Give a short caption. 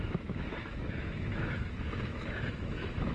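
Wind buffeting an action camera's microphone over the rumble of a mountain bike's tyres on a dry dirt trail, a steady loud rush during a fast downhill run.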